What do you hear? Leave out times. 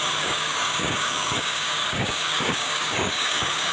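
Angle grinder spinning up and running with a steady high whine, its abrasive disc grinding rust off the steel blade of an old hoe.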